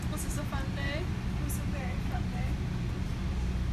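Interior of a moving passenger train car: the train's steady low rumble, with faint talking over it.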